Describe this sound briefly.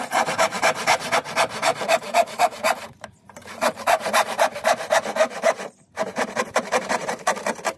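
Hand saw cutting across a pine board.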